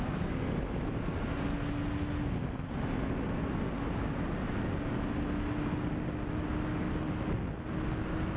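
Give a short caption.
Honda CBR 650 F's inline-four engine accelerating through the gears.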